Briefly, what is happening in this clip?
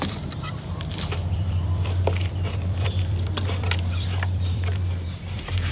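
Hands scraping and pressing loose soil in a plastic pot: irregular soft scratching and crumbling rustles over a steady low hum.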